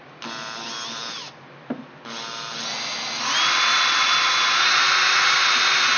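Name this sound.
cordless drill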